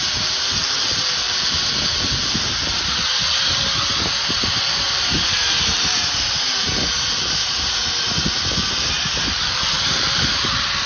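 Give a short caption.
Corded angle grinder with a cut-off wheel cutting through the steel wires of a hog panel. The motor runs steadily, its whine dipping in pitch several times as the wheel bites into a wire and recovering between cuts.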